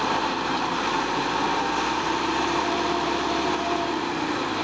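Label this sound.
tractor engine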